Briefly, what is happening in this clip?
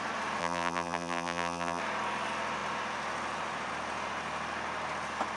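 Schlüter 1500 TVL tractor's diesel engine running steadily under heavy load while it drives a PTO-driven spading machine that digs and loosens the soil about 60 cm deep.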